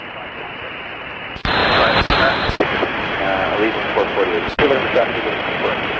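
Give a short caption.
Air traffic control radio feed.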